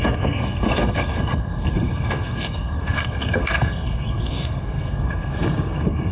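Plastic push-pin retaining clips being pressed into a 2014 Toyota Camry's felt trunk-lid liner: a few scattered light clicks and knocks as the panel is handled, over a steady low rumble.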